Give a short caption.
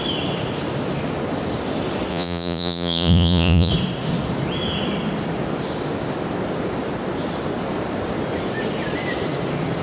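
Songbirds singing: several separate songs.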